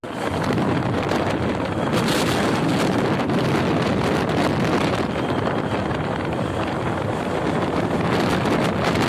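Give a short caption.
Wind rushing over the microphone of a phone on a moving motorcycle.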